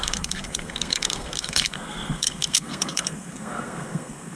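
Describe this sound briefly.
Metal climbing gear jingling and clicking against a bolted anchor's steel hangers and chain as carabiners are handled and clipped.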